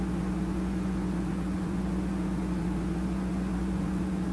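A steady low hum over an even hiss, unchanging throughout, with no knocks or footsteps.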